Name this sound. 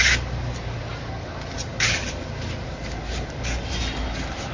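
beeping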